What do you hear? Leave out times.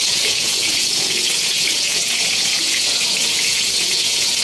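A steady, loud hiss of broth boiling in the wok of pancit on the gas stove, as soaked rice noodles are dropped into it. Faint voices can be heard underneath.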